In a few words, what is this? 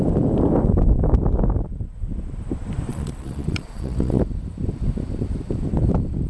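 wind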